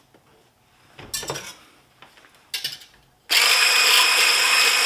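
Electric hand blender with a whisk attachment whipping egg whites in a plastic beaker. It starts suddenly about three and a half seconds in and runs loud and steady at high speed, with a high whine. A few light clinks and knocks come before it.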